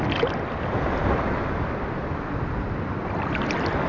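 Sea water lapping and sloshing around a camera held at the surface, with wind on the microphone, and a few small splashes about a third of a second in and near the end.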